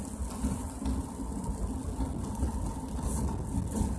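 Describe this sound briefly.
Car cabin noise while driving on a wet road: engine and tyres running steadily with a low rumble.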